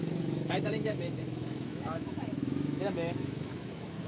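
Short fragments of people talking over a steady low, finely pulsing rumble, like an engine running.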